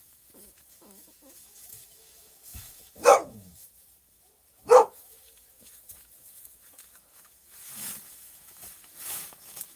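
Puppy barking twice, short and sharp, about a second and a half apart, with faint rustling in the hay bedding near the end.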